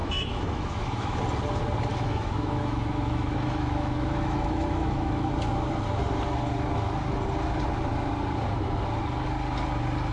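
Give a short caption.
Motorcycle engine running under way, its pitch rising and falling with the throttle, over a steady rush of road noise.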